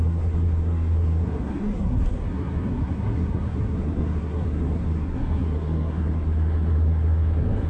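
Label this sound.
car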